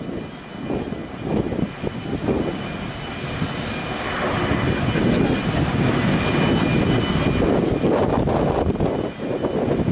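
Steady roar of a large car ferry's engines and thrusters working while it berths, with a faint high whine over it from about two and a half seconds in, and wind buffeting the microphone in gusts.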